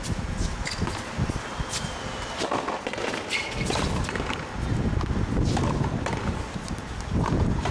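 Frontenis rally: the small rubber ball striking the racket strings and the fronton's walls, sharp cracks at irregular intervals in the walled court, over a low rumble.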